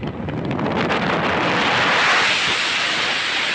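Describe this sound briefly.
Wind rushing hard over a phone microphone held at the window of a moving vehicle, with the vehicle's running noise underneath.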